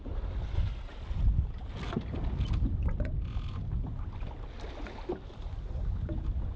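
Wind buffeting the microphone over the rush of water along the hull of a 1988 Sabre 30 sailboat under way, with a few small knocks and rattles about two to three and a half seconds in.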